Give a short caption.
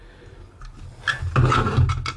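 Hand screwdriver driving small screws into a 3D-printed plastic hopper.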